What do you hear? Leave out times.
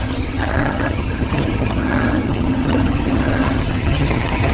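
Mountain bike rolling fast along a dirt singletrack: wind rushing on the microphone over the rumble of knobby tyres on dirt, with scattered light clicks and rattles from the bike.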